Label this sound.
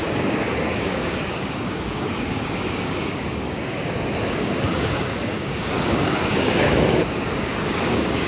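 ocean waves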